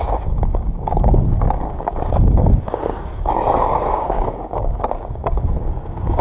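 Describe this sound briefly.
Ice skate blades gliding, carving and scraping across snow-dusted rink ice in a steady run of strokes, with scattered sharp clicks and knocks of hockey sticks.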